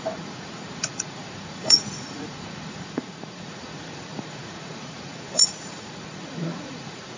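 Two golf shots with a driver: each is a sharp, loud crack of the clubface striking a teed ball, with a brief bright ring, the first about one and a half seconds in and the second nearly four seconds later.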